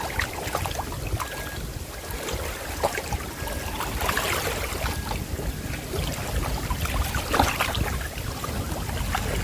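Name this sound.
water lapping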